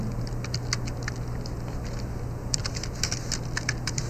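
Computer keyboard being typed on, a few scattered keystrokes with small gaps between them, over a faint steady low hum.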